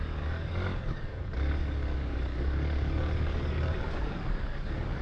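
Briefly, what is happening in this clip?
Motorcycle engine running steadily, with a heavy low rumble.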